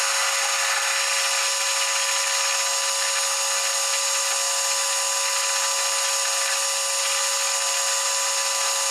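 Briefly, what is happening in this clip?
Metal lathe running while a drill fed from the tailstock cuts into the old stub shaft held in the chuck: a steady machine whine with scraping cutting noise.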